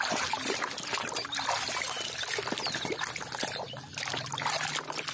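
A hand sloshing and squelching through thick muddy water in a plastic tub, with irregular wet splats and dribbles.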